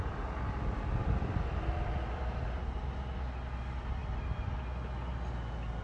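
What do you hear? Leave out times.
Diesel engines of a mini bulldozer and dump trucks running steadily at earthmoving work.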